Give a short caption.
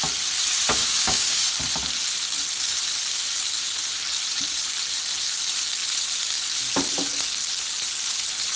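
Filet mignon steaks frying in butter in a hot skillet: a steady sizzle with scattered spattering pops.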